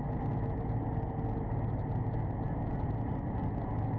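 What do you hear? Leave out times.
Steady drone of engine and road noise inside a truck's cab cruising at about 55 mph on the highway.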